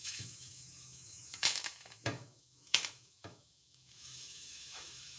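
Light knocks and taps as charred peppers, tomatoes and garlic cloves are turned by hand in a shallow metal roasting pan, about eight separate clicks at uneven intervals, over a faint low hum.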